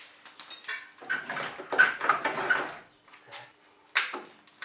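Light metal clinks, scraping and rustling as a bolt is fitted by hand into the strut-to-steering-knuckle mount of a car's front suspension. The busiest stretch is about one to three seconds in, with a single sharp knock near the end.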